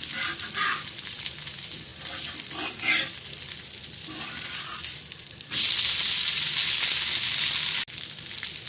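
Rava dosa frying in oil on a hot pan, sizzling steadily, with a spatula scraping at the edges now and then in the first half. The sizzle turns suddenly louder about five and a half seconds in and falls back a couple of seconds later.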